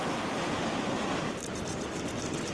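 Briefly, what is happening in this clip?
Sea waves washing onto the shore, with wind on the microphone. The surf sound shifts abruptly several times.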